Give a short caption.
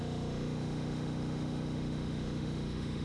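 Ducati Monster 1100 EVO's air-cooled L-twin running steadily through a Competition Werkes GP slip-on exhaust while riding.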